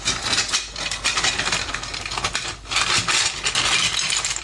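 Cooked banded dye-murex (cañaílla) shells clattering against each other and the steel pot as they are scooped with a metal spoon: a dense run of sharp clicks and rattles, with a short pause about two and a half seconds in.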